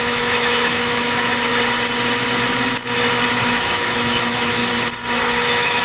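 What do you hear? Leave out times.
Electric drilling machine's motor running, its twist drill cutting into an aluminium block. There are two long loud stretches of cutting, with a quieter spell between them where only the motor hum and a few clicks are heard.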